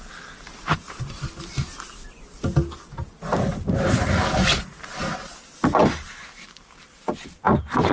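Wooden lumber boards being unloaded from a pickup bed and dropped onto a stack: a scrape lasting about a second, then sharp wooden knocks as boards land, the loudest a quick cluster near the end.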